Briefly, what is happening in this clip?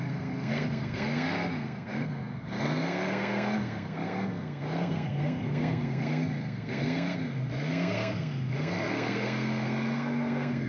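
Ford pickup truck's engine pulling hard through a deep mud pit.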